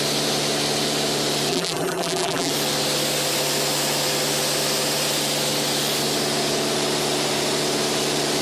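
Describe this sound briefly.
Mooney 201's four-cylinder Lycoming IO-360 engine and propeller droning steadily at cruise power, heard from inside the cabin together with the rush of air over the airframe.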